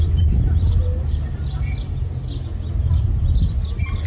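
Birds chirping, with short high calls about one and a half seconds in and again near the end, over a steady low rumble.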